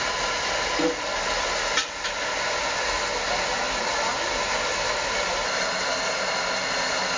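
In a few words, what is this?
steam locomotive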